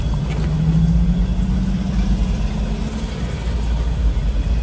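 Car engine idling, heard from inside the cabin as a steady low rumble. A faint low hum rises slightly and fades out about three seconds in.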